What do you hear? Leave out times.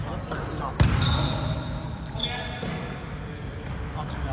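Basketball bouncing on a hardwood gym court during live play, with a run of short knocks and players' voices calling out.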